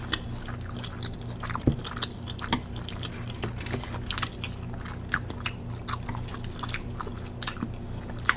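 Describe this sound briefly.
A person chewing mouthfuls of mi goreng instant noodles and smoked sausage, with many small sharp mouth clicks and smacks scattered throughout. A faint steady hum runs underneath.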